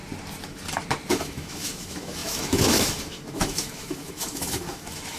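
Handling noise from packaging: short rustles and clicks as a boxed product is picked over, with one louder rustle about two and a half seconds in.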